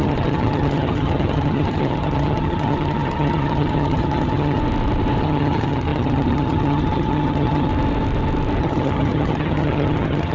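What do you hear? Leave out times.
Small FPV racing drone in flight as heard over its analog video link's audio: a steady whine that wavers slowly in pitch with throttle, over a loud, even rush of hiss and low rumble.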